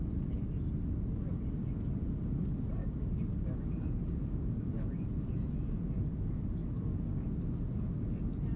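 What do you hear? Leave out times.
Steady, loud cabin noise inside an Airbus A330-900neo airliner in the climb after takeoff: the deep, even rumble of its engines and the airflow, with a few faint ticks above it.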